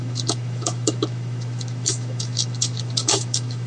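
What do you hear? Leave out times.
Irregular small clicks and taps of fingers working a wire into a plastic screw terminal block.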